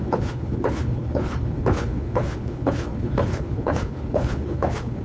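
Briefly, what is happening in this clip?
Feet marching on the spot on a floor.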